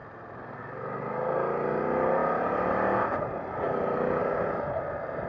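BMW F 900 R's parallel-twin engine pulling hard as the bike accelerates, its pitch rising; about three seconds in it breaks off briefly for an upshift, then pulls again and eases off near the end.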